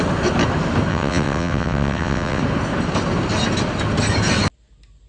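Tracked hydraulic excavator at work, its diesel engine running steadily. The sound stops abruptly about four and a half seconds in.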